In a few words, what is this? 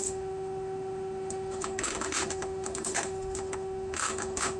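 camera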